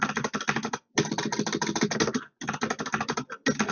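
Fast typing on a computer keyboard: rapid keystrokes in three runs, with short pauses about a second in and again past halfway.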